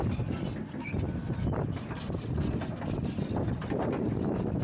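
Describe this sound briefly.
1997 Komatsu PC300LC excavator running, its six-cylinder diesel engine rising and falling in level as the machine works, with many sharp metallic clanks throughout.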